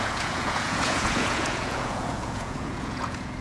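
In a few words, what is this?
waves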